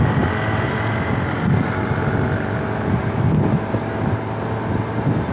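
Motorcycle riding in traffic, heard from the rider's seat: steady engine and road noise, with wind buffeting the microphone in low gusts every second or two.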